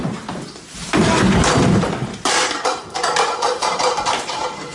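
Household objects crashing and clattering as they are smashed and thrown, with one sudden loud crash about a second in and another about two and a half seconds in.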